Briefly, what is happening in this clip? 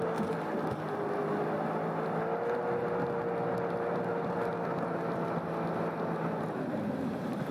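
Sea-Doo personal watercraft engine running at a steady cruising speed, its pitch wavering slightly, with a rushing noise beneath.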